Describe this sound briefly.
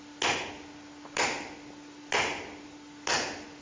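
Open palm slapping the bare inner ankle in a steady self-massage patting rhythm.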